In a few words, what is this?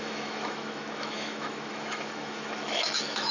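steel parts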